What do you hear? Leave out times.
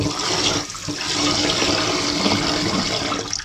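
Kitchen tap water running into a pot of rice as the rice is rubbed clean by hand.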